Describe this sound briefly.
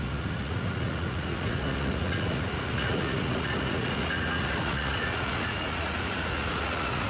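A freight train led by three BNSF GE diesel locomotives (the lead one an ES44DC) approaches and passes.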